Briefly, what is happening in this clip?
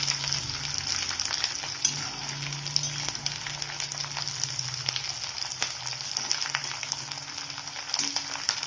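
Nylon sago pearls (sabudana) deep-frying in hot oil.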